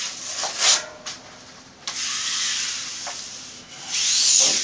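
Hands sliding and pressing a large wall-wrap sheet with its wax-paper backing against the wall, the sheet rubbing and rustling. There are three strokes: a short one about a second in, a longer one about two seconds in, and the loudest near the end.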